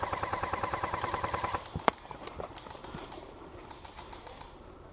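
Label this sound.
airsoft gun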